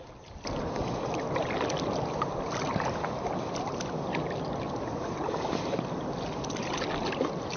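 Water washing and lapping along the hull of a moving Itiwit two-person kayak as it is paddled, with scattered small splashes and knocks. It starts suddenly about half a second in.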